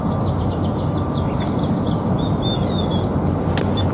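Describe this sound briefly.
Steady low outdoor rumble with birds calling over it: a short call early.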